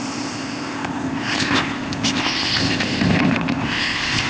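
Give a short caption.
Metal hand tools clicking, clinking and scraping on a brass hose fitting as a braided stainless water line is tightened with locking pliers and a wrench, with scattered sharp clicks and handling rustle.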